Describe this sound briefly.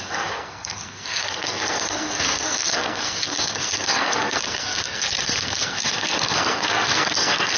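Plastic courier mailer bag crinkling and crackling as it is torn open and handled by hand, with scattered sharp snaps of the plastic.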